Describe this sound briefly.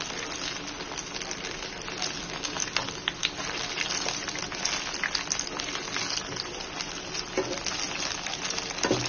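Battered banana fritters frying in hot oil in a frying pan: a steady sizzle and crackle of bubbling oil.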